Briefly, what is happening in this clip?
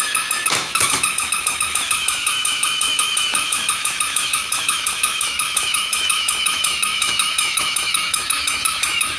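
Battery-operated toy puppy's small electric motor and plastic gears whirring, with a rapid, even clicking from its walking and flipping mechanism.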